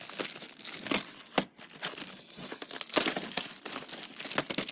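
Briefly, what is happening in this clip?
Clear plastic shrink wrap being torn and peeled off a VHS tape case, crinkling and crackling.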